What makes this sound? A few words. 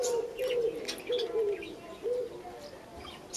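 dove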